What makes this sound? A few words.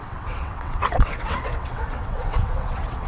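dog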